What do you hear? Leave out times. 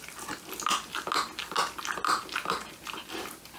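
Old English Sheepdog puppy chewing a whole quail treat, its teeth cracking the crunchy bones in sharp, irregular crunches. The crunches come in flurries.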